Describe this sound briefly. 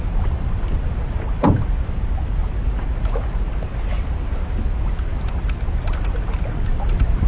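Water lapping against a small boat's hull over a steady low rumble, with scattered faint ticks.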